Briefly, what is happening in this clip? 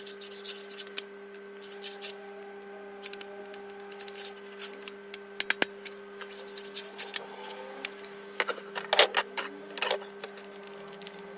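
Irregular clicks, taps and metallic clinks as the parts of an electric hand planer are handled and fitted together by hand.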